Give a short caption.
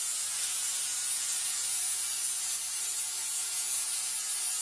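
Electric angle grinder with an abrasive disc grinding along the cut edge of a sheet-steel panel: a steady high-pitched whine over a grinding hiss, with a few brief dips where the disc comes off the metal.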